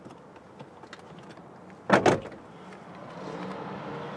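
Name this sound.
car door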